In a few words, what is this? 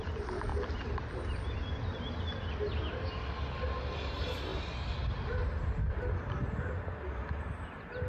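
warning siren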